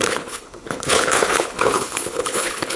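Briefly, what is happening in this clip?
Thick brown kraft-paper wrapping and packing tape crinkling and tearing as they are pulled off a cardboard box.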